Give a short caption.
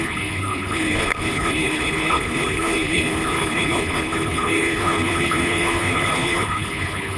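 Dirt bike engine under way, its pitch climbing and dropping back again and again as the rider works the throttle.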